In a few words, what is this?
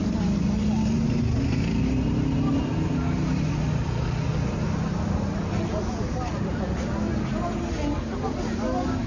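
vehicle engine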